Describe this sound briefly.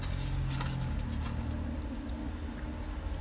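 Wet squelching and dripping as raw shellfish meat is squeezed and pulled apart by hand over a stainless-steel tray, liquid running off it into the tray, over a steady low hum.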